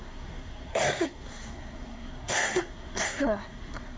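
A person's voice making three short, sudden bursts, about a second in, near two and a half seconds and just after three seconds, each dropping in pitch.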